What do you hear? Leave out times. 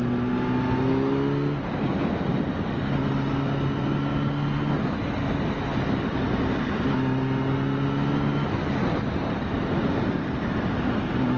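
Motorcycle engine running at highway speed over wind rush and road noise.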